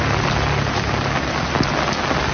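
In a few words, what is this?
rain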